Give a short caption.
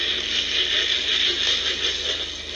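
Dry feed pouring from a plastic jug and scattering onto the ground.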